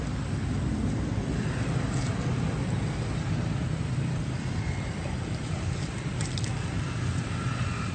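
Steady low rumble of a motor vehicle engine running, holding at an even level throughout.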